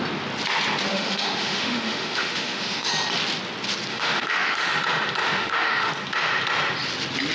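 Meat cleaver chopping crispy-skinned roast pork belly on a thick wooden chopping block: a series of sharp knocks at an uneven pace.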